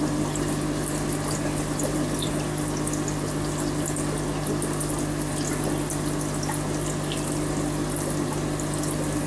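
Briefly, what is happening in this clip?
Aquarium water trickling and dripping, with a steady low hum underneath and many small ticks.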